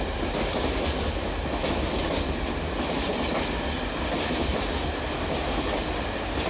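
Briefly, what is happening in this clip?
Railway carriage riding along the track: a steady low rumble with the wheels clacking over rail joints at irregular intervals.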